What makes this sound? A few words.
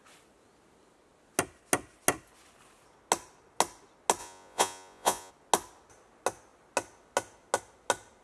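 hammer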